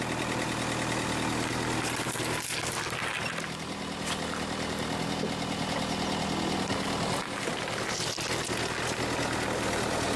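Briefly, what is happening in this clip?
A car engine idling steadily while the tyre rolls slowly over carrots, beets and tomatoes.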